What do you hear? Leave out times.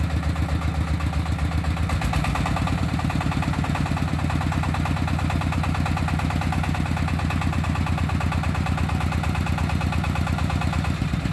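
Single-cylinder diesel engine of a homemade công nông three-wheeled truck chugging with a fast, even beat as the truck creeps along the lane.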